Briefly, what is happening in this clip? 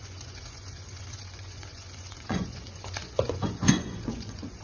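Sliced onion, ginger, garlic and bird's eye chilli sizzling in hot oil in a wok, the onion nearly wilted.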